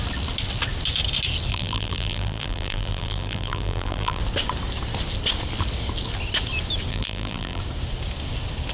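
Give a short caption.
Birds chirping in high, patchy bursts over a steady low rumble, with a few scattered sharp clicks.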